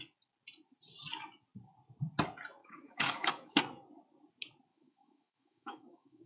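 Scattered clicks and knocks of objects being handled at a desk, with a short rustle about a second in and the loudest cluster of clicks around two and a half to three and a half seconds in.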